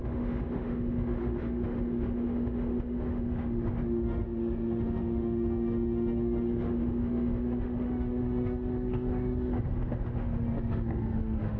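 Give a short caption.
An engine running steadily under way.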